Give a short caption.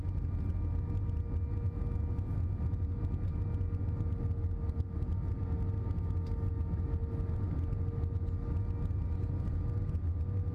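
Airbus A320 cabin noise heard next to the wing during final approach and landing: a steady jet engine and airflow rumble with a held, slightly wavering hum.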